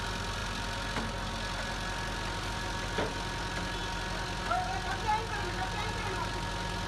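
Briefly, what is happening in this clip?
Flatbed tow truck's engine running steadily at idle while the car sits on the tilted bed.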